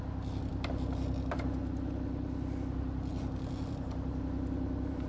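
Boat engine running steadily with a low, even drone, with a couple of sharp clicks about a half and one seconds in.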